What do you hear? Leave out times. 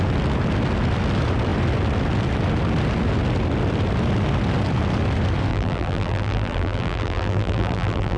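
Crossle 32F Formula Ford's 1600 cc Ford Kent four-cylinder engine at racing speed, heard onboard under heavy wind rush in the open cockpit.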